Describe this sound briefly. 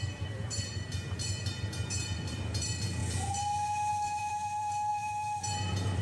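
Miniature train's whistle blowing the grade-crossing signal, long, long, short, long, over a Griswold mechanical crossing bell ringing in steady, rapid strokes. The train's low running rumble grows as it nears the crossing.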